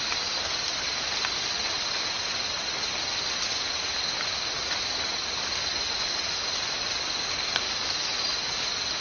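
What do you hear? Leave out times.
Steady chorus of forest insects: a continuous high-pitched whine, unchanging throughout, over an even background hiss.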